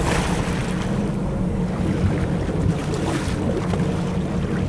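Sportfishing boat's engines running steadily, with wind buffeting the microphone and the sea washing alongside; two short gusts of hiss come through, one near the start and one about three seconds in.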